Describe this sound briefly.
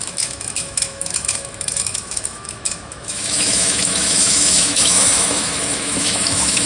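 A series of light knocks and clinks of kitchen handling.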